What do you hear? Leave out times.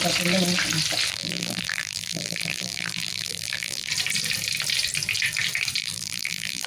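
Tofu-and-egg batter fritters deep-frying in hot oil in a wok, sizzling and crackling, with a metal spatula clicking and scraping against the wok as the cooked batch is lifted out.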